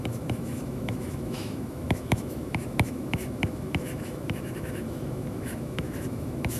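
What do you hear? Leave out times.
Stylus tapping and scratching on a tablet's glass screen while writing out numbers and units: a string of faint, irregular ticks.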